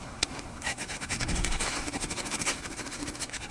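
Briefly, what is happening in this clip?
Hand bypass pruners cutting shoots and small branches at the base of a grapefruit tree: a scatter of sharp snips and clicks at irregular intervals.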